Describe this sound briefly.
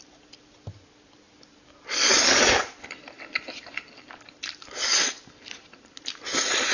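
Close-up eating sounds of instant noodles being slurped and chewed: several loud slurps.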